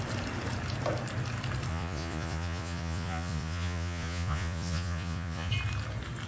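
Beaten egg frying into a thin omelette in a rectangular nonstick pan, a light crackling sizzle over a steady low rumble.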